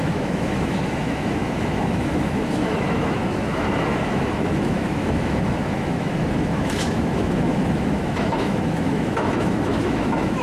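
Kintetsu 1259 series electric train car (Mo 1268) running on the line: a steady rumble of wheels on rail, with sharp wheel clicks over rail joints starting about six and a half seconds in and coming closer together near the end.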